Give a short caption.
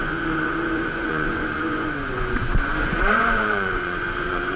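Jet-drive outboard motor of an inflatable river boat running hard through rapids, with the rush of the water around the hull.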